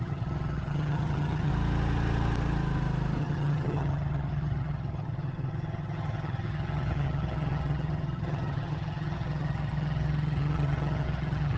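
Motorcycle engine running steadily at low speed, heard from on board.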